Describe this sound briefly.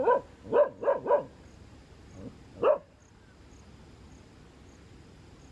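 Dog calling and barking at a crocodile.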